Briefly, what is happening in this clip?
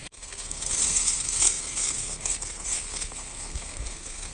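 Dry fallen leaves rustling and crackling with many small crisp ticks as a person and a dog shift on a bed of leaves.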